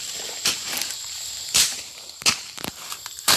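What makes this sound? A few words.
clicks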